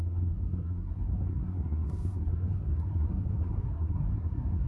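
A van driving at a steady speed, its engine and tyre rumble heard from inside the cabin as a steady low rumble.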